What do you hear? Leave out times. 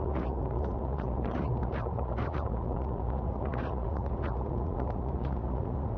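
Steady low rumble of a car driving on a wet road, with frequent, irregular sharp ticks of raindrops striking the car.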